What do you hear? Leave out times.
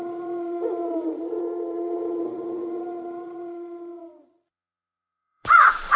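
Wild birds calling.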